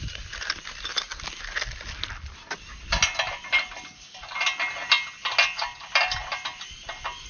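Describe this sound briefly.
Ratchet wrench clicking in runs with metal clinks, as bolts fastening a bunk to the sawmill's bed rails are tightened.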